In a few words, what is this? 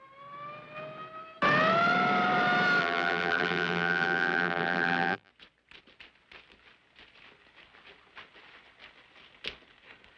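siren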